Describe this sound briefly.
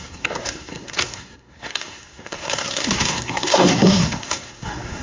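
Freshly cut bamboo poles knocking and their leafy tops rustling as they are handled and dragged.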